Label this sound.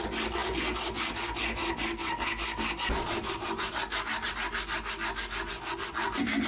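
sandpaper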